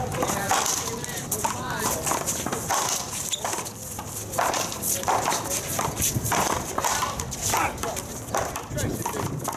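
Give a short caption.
One-wall paddleball rally: a rubber ball repeatedly smacked by paddles and off a concrete wall, making sharp hits that come again and again throughout, with spectators talking.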